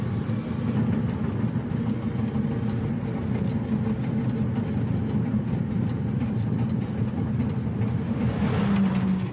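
Cabin noise of a Piaggio Ape E City electric three-wheeler driving at speed: a steady low rumble of tyres and road with a faint hum from the drive. About eight and a half seconds in it swells louder as an oncoming truck comes alongside.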